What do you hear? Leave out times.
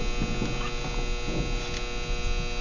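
Steady electrical mains hum, with a few light clicks and scrapes as small metal screw hooks are twisted by hand into cedar wood.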